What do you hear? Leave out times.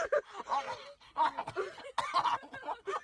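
People laughing and snickering in quick repeated bursts, inside a car.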